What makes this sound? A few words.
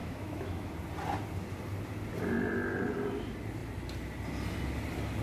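cow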